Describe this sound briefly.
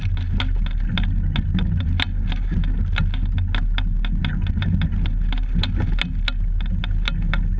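Steady low rumble with constant clicking and rattling, picked up by a camera mounted on a rowing double scull: wind on the microphone and the mount shaking as the boat moves through the water.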